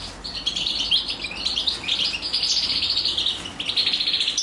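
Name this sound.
goldfinch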